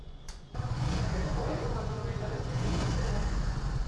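Kawasaki W175's air-cooled 177 cc single-cylinder engine running with a steady low rumble that comes in suddenly about a second in and grows a little louder toward the end.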